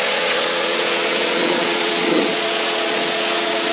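Pressure washer spraying water onto a cinder-block wall: a steady hiss of spray with a steady hum underneath.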